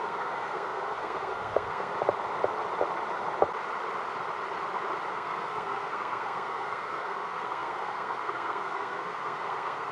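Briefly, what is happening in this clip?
Steady rush of a creek's flowing water. A few short sharp clicks stand out.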